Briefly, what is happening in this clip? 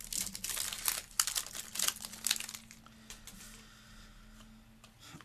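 Crinkling and tearing of a Topps Cosmic Chrome baseball card pack wrapper being opened by hand.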